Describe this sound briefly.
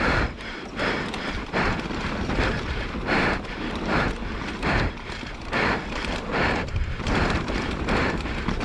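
Downhill mountain bike running a rough dirt-and-rock trail at race speed: a steady rush of wind on the microphone under rapid, irregular knocks and rattles from the bike over bumps, with tyres on loose dirt and gravel.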